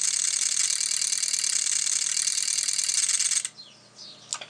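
Elecraft T1 automatic antenna tuner's relays chattering rapidly for about four seconds while it searches for a match on 17 meters, stopping abruptly once a match is found; a few single ticks follow near the end.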